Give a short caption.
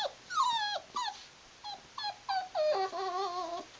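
Labrador puppy whimpering and crying: a string of short whimpers that fall in pitch.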